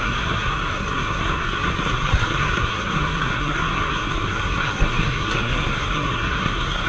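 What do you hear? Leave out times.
KTM Duke 390's single-cylinder engine running steadily as the bike is ridden over a rough dirt track, with no marked revving.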